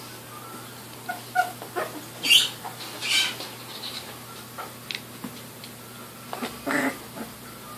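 German shorthaired pointer puppies wrestling, with short squeaks and yips in scattered bursts.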